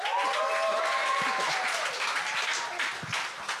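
Comedy-club audience applauding, many hands clapping, with a held cheer over the first couple of seconds as a comedian is welcomed to the stage.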